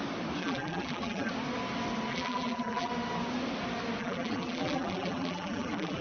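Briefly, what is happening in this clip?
Midget race cars' engines running hard as a pack laps a dirt oval: a loud, continuous engine noise. Single cars' pitches stand out briefly as they pass.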